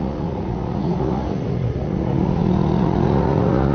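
A motor vehicle's engine running, growing steadily louder as it comes closer, its pitch drifting slightly.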